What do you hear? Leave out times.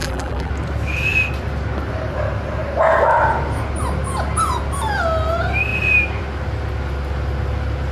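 Dogo Argentino puppies, about six weeks old, playing.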